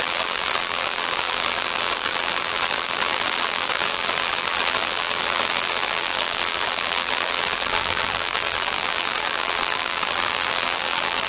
Sound effects > Natural elements and explosions
Rain in the VietNam
raindrops, weather